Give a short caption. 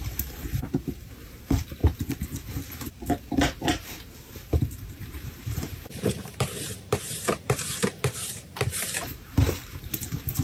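Palette knife scraping and smearing thick paint on a palette, faint: scattered scrapes and taps.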